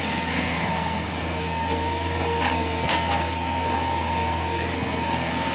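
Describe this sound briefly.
Hitachi Zaxis 48U mini excavator's Yanmar 4TNV88 four-cylinder diesel running steadily as the machine is test-operated after a control valve repair, its level dipping and recovering a few times.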